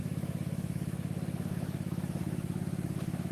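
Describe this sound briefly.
Small Robin petrol engine running steadily at a constant speed with a fast, even pulse, driving a water pump.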